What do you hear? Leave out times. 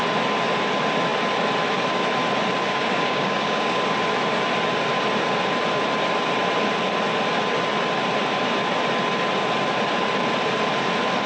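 Steady whirring fan noise with a constant thin tone through it, unchanging in level.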